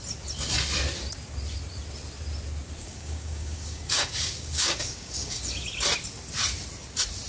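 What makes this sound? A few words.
hoe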